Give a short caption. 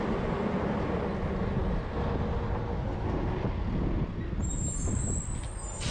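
A garbage truck running.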